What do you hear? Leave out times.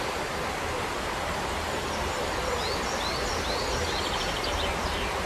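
Grey wagtail giving short, sharp, high call notes in quick runs of three to five, four bouts in all, two of them with a brief buzzy trill, over a steady background hiss.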